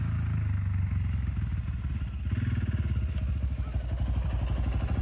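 Small dirt bike engine running at low speed as the bike rides closer, growing gradually louder.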